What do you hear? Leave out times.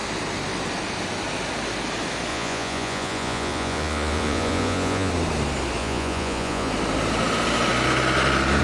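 Muddy river in flood rushing below, a steady, even rush of water.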